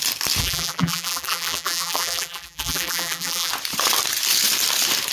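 Small plastic bags of diamond painting drills crinkling as they are handled: a run of quick, irregular crackles with a short lull about two and a half seconds in.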